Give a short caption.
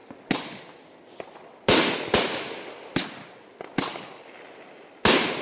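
Aerial fireworks going off one after another: sharp bangs of shells bursting, each trailing off.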